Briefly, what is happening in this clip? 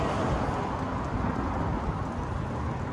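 City street traffic.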